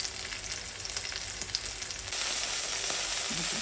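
Chicken breast frying in a little oil in a nonstick pan on medium-low heat, sizzling with fine crackles. A little past halfway the sizzle jumps suddenly louder and steadier.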